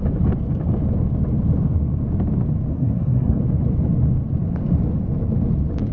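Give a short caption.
Steady low rumble of a moving road vehicle, with engine, tyre and wind noise heard from inside it.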